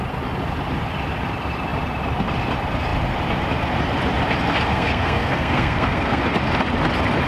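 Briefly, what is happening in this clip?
Diesel locomotive hauling a train of coaches, its engine growing steadily louder as it draws near and passes. The coaches' wheels follow, running and clicking over the rail joints.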